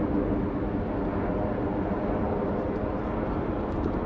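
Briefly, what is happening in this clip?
Steady engine noise from a formation of jet aircraft flying an aerobatic loop with smoke trails, heard from the ground.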